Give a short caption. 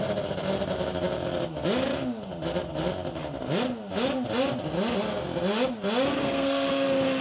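Norton NRS588 twin-rotor Wankel racing engine running at idle, the throttle blipped again and again so the revs rise and fall quickly.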